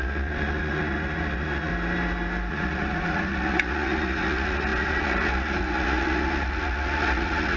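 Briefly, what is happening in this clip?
Small four-cylinder engine of an open-top race car running hard at high revs, heard from the cockpit under heavy wind and road rumble.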